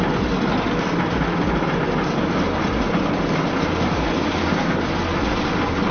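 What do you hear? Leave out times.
A heavy vehicle running steadily, its engine noise even and unbroken throughout.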